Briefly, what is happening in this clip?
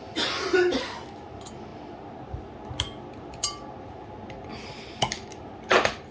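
Metal lever corkscrew pulling the cork from a wine bottle.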